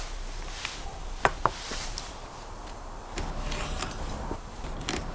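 Kitchen knife cutting raw sturgeon on a wooden cutting board, the blade knocking on the board twice in quick succession about a second in, followed by scattered lighter taps and clicks as the fish pieces are handled on the board.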